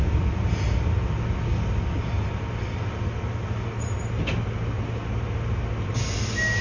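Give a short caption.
Keihan 600-series tram running along the line: a steady low rumble with occasional sharp clacks.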